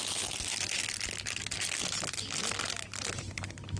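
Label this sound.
plastic packet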